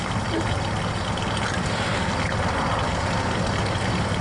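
An engine idling steadily, a low even hum with a light hiss above it.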